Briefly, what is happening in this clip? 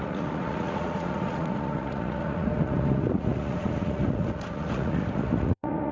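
Outboard motors of Zodiac combat rubber raiding craft running on open water, with wind on the microphone.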